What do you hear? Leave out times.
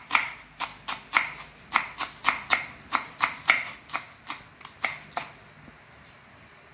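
Cleaver chopping green onions on a wooden cutting board.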